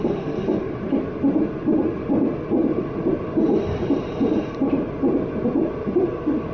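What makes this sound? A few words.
fetal heart monitor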